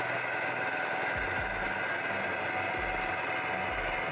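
Snowmobile engine in a scooter frame running at a steady high speed, clearing out fuel after being flooded by a stuck-open carburetor.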